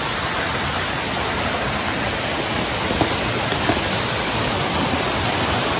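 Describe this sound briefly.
Steady rushing of a waterfall pouring into its plunge pool, growing slightly louder later on.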